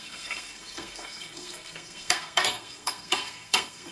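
Cooking juices trickling from a pot onto a roast joint on a plate, followed in the second half by about five sharp clinks of metal utensils against the china plate.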